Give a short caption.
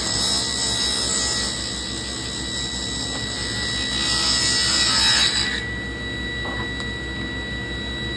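Table saw running and ripping a thin strip of wood trim, the blade cutting steadily through the board.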